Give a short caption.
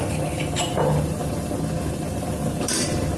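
Steel ladle clinking and scraping against a stainless steel pan.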